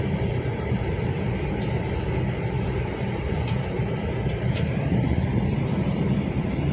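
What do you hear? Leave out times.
FlixBus coach travelling at road speed, heard from inside the passenger cabin: a steady low rumble of engine and road noise, with a few faint ticks.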